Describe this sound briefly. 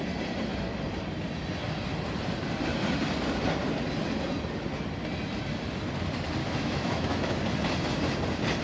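Freight cars of a manifest train rolling past at close range: the steady rumble and rattle of steel wheels running on the rails.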